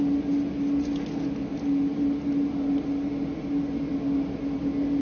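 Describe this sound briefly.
Plastic protective film being peeled off a phone screen's glass and OCA sheet, a few faint crackles over a steady low hum.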